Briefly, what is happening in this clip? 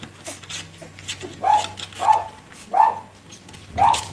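Cavalier King Charles Spaniel puppy yapping.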